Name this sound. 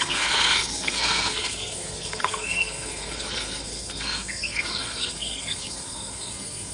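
rustling and bird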